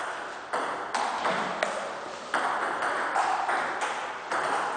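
Table tennis rally: the ball clicking off the bats and the table, about two to three hits a second, each hit ringing briefly in a large hard-walled hall.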